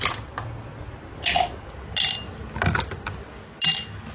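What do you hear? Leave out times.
Ice cubes taken from an ice tray and dropped into a drinking glass.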